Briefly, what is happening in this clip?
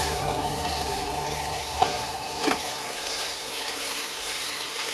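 Water spinach and garlic sizzling in a hot nonstick pan as they are tossed with a wooden spatula and chopsticks, with a few sharp clicks of the utensils against the pan.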